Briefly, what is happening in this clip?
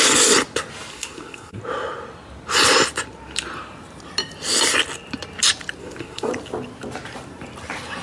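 People chewing and sucking on soft braised chicken heads.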